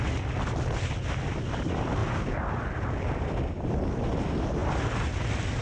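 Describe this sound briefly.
Strong wind buffeting a skier's camera microphone, a loud, steady rumble, with the hiss and scrape of skis sliding over snow coming and going with the turns.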